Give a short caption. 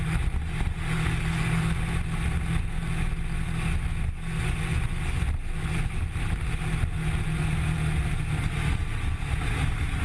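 Kawasaki Ninja sport bike's engine running as the bike is ridden at road speed, heard from a camera mounted on the bike, its pitch shifting a few times with speed. Wind rushes over the camera throughout.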